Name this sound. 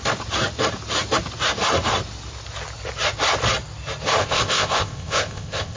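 hand saw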